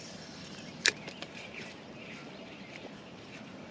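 Steady rush of flowing river water, with one short, sharp knock about a second in.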